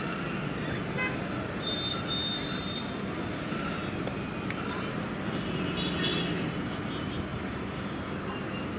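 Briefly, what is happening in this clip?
Busy street traffic noise, with vehicle horns beeping several times.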